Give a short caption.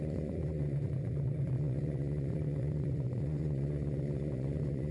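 Dirt-track race car engine running steadily at low speed, heard loud from inside the cockpit.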